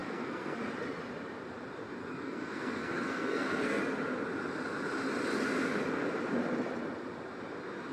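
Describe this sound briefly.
Intercity train hauled by an EU160 electric locomotive pulling out of the station.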